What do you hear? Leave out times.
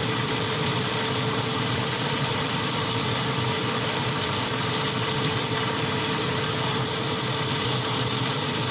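Sliced onions and pork frying in a pan, a steady sizzle, with a faint steady hum underneath.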